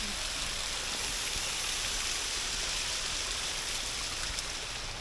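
Steady, even hiss of running water, unchanging throughout.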